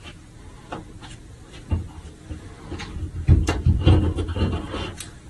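Cardboard jigsaw puzzle pieces tapping and sliding on a tabletop as they are picked up and pressed into place: faint scattered clicks, busier from about two seconds in.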